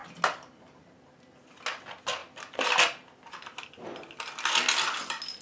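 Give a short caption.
Small metal sewing-machine presser feet and attachments clinking and clattering against a plastic accessory box and each other as it is opened and they are tipped out, with sharp clicks of the plastic case being handled.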